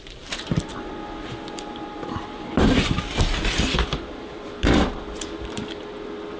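Glass baking dish handled on a wooden cutting board: a knock about two and a half seconds in, followed by about a second of scraping and rustling, then a louder single clunk about four and a half seconds in as the upturned dish comes down on the board.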